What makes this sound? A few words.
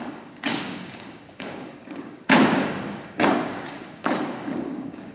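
footsteps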